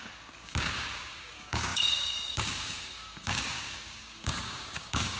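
Basketball dribbled on a hard floor in a double behind-the-back move: six bounces about a second apart, each echoing briefly. A short high squeak about one and a half seconds in.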